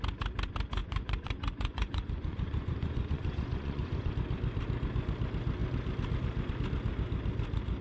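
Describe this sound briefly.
Vintage John Deere two-cylinder tractor engine running with an even, rapid popping exhaust beat while pulling a two-furrow plough.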